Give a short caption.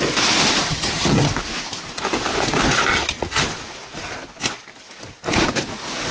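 Dry banana leaves and stalks rustling and crackling as they are pushed aside and handled, with several sharp cracks among them.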